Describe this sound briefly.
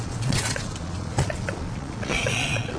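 A child sipping and slurping water from a foam cup, with scattered small clicks and a few short splashy noises.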